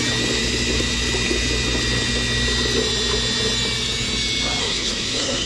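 Cordless DeWalt drill spinning a drill-driven water pump with a steady motor whine, the pitch rising a little at the start, while water from the return hose splashes into a bucket. The pump is pushing water through the heater's lines to purge the air.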